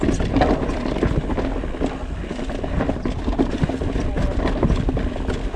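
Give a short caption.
Mountain bike rolling over rocky singletrack covered in dry leaves, its tyres crunching through the leaves and clattering over rocks, and the bike rattling over the bumps.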